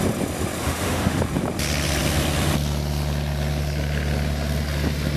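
Propeller aircraft piston engine running. The sound is noisy at first, and about one and a half seconds in it changes to a steady low drone.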